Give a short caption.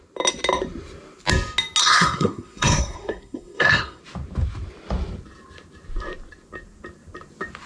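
Hammer blows ringing on steel, driving a wheel-bearing race into a GMC Sierra 3500 dually's rear hub.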